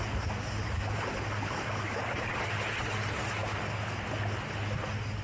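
Small waves lapping gently on a sandy shore: a steady soft wash with small irregular splashes.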